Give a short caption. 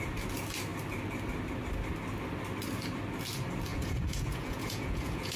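Plastic mirror cube being turned by hand: scattered light clicks of its layers snapping round, with a few soft knocks over a steady background hiss.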